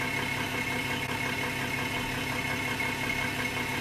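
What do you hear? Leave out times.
Small Einhell benchtop metal lathe running with a steady motor and gear whine while turning a brass rod.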